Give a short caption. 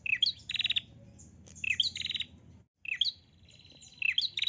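Female prinia (prenjak) calling in repeated bouts of quick, sharp chirps, each note sweeping down in pitch, with short pauses between bouts.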